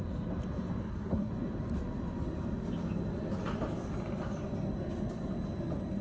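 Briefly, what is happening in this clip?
Edinburgh tram, a CAF Urbos 3, running along the line, heard from inside the passenger saloon: a steady low rumble of wheels on rail and running gear, with a faint thin high tone and a few light clicks.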